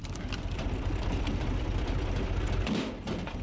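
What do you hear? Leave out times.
Universal 445 DT tractor's diesel engine running steadily under load, driving a cone (screw) log splitter. Logs split with repeated sharp cracks of wood as the cone bores into them.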